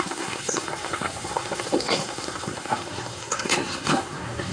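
Thick curry with okra and potatoes bubbling at a boil in a kadhai, a busy patter of small pops, with a few sharper clicks about two seconds in and again near the end.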